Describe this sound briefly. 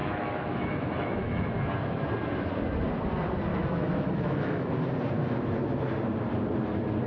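Etihad Airbus A320-family jet's twin turbofan engines at takeoff thrust as it climbs out after departure: a loud, steady roar with a faint whine of fan tones in it.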